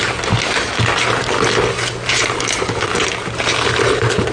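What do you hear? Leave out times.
Hands handling a paper mini album: pages rustling and tapping against the round container as they are slipped back in one at a time, a stream of irregular small clicks and rustles.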